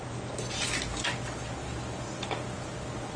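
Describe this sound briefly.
Small paper cards being handled and positioned.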